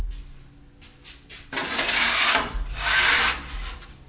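A low thump, then two rasping scraping strokes about a second each, like something hard being rubbed or dragged across a rough surface.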